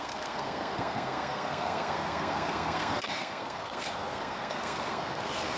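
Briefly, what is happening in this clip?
Freeline skate wheels rolling on asphalt.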